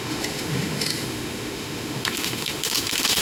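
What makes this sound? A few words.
snack wrapper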